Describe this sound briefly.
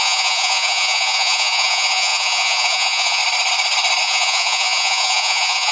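Steady hiss of exhaust steam from a Jensen 20G toy steam engine running with its steam valve fully open, blowing out through a Steam Demon chuff pot.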